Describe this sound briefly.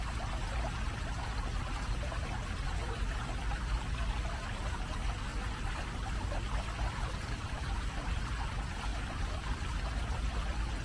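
Fountain's low dome-shaped jet of water splashing steadily into its pool, an even continuous rush with a low steady rumble beneath it.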